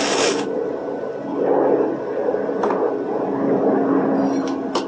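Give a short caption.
Electric arc welder crackling and sizzling as a bead is laid into holes in a steel farrier's rasp.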